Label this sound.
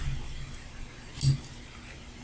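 computer mouse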